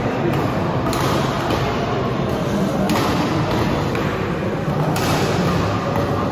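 Badminton rally: sharp racket strikes on the shuttlecock, three of them about two seconds apart, over the steady murmur of a crowd in a reverberant sports hall.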